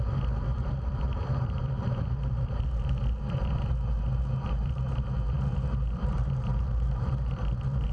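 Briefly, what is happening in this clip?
Steady rush of wind and road noise on a bicycle-mounted camera moving at race speed within a group of road cyclists, heaviest in the low rumble.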